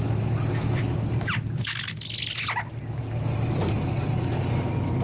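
Yamaha 250 outboard idling with a steady low hum while birds call in a quick cluster of high chirps about one and a half to three seconds in.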